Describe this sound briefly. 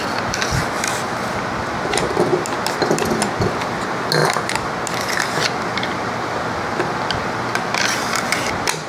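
Glock 23 slide being fitted back onto its polymer frame by hand: scattered clicks, light scrapes and clacks of the parts.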